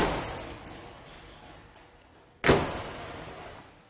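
Two sharp metal clunks about two and a half seconds apart, each ringing out and fading over about a second: the doors of a stainless-steel meal-delivery trolley being unlatched and swung open.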